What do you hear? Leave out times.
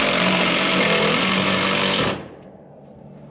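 Power drill running under load as it drives screws to fasten a galvanized-metal nest box to a plywood wall.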